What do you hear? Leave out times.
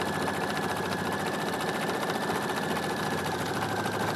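Husqvarna Viking sewing machine stitching steadily at speed.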